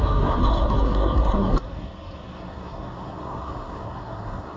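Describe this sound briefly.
Toyota Land Cruiser 80 series driving through a cone lane-change course.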